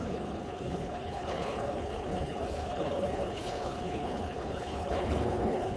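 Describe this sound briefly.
Steady machine hum of a metal fabrication shop around a large press brake.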